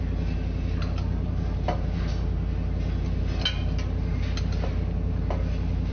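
Steel spoon scraping and clinking against a steel pot as meat masala is spooned over boiled tapioca, with a few sharp clinks, the loudest about three and a half seconds in. Under it runs a steady low machine drone.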